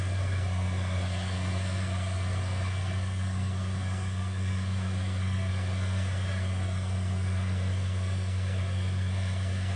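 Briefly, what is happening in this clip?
Tigercat M726E mulcher's diesel engine running at steady high revs, with a loud rushing, grinding noise over it from the mulching head working brush.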